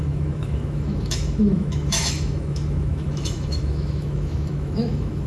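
Metal forks clinking and scraping against plates while eating: a few separate short clicks, the loudest about one and a half seconds in and just before the end, over a steady low hum.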